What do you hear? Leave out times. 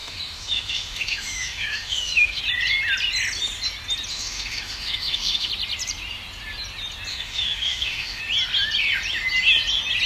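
Many birds chirping and singing together: a dense, unbroken chorus of short high-pitched chirps, trills and quick up-and-down whistles.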